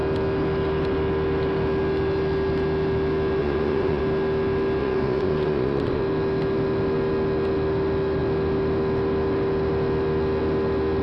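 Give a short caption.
Jet airliner engine noise heard inside the cabin during the climb after takeoff: a loud, unbroken drone with one strong steady hum and fainter steady tones above it.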